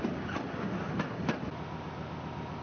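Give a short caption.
Moving passenger train heard from a carriage window: a steady rumble of wheels on rails with many sharp clicks as the wheels cross rail joints.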